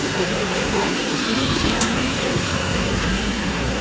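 Indistinct background voices over a steady low rumble.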